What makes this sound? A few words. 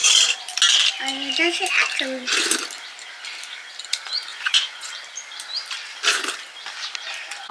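dishes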